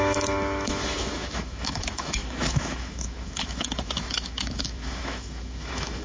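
Plastic Lego bricks being handled and fitted together by hand: a scattered series of light clicks and small snaps, some in quick clusters.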